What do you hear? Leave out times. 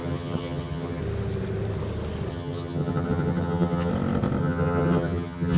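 A small boat's motor running steadily under way, its pitch shifting a couple of times, with a few sharp knocks.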